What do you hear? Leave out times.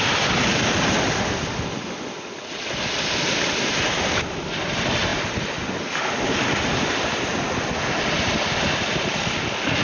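Sea surf breaking and washing on the shore, with wind buffeting the microphone.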